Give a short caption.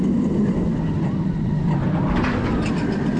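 Mako, a steel B&M hyper coaster, with its train running along the track: a loud rumble that swells and fades, short rising and falling whines over it, and a few sharp clacks.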